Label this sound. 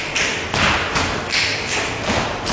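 body percussion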